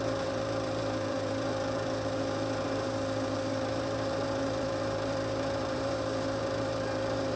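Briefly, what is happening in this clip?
Case 580C backhoe engine idling, heard from inside the cab as a steady, unchanging hum.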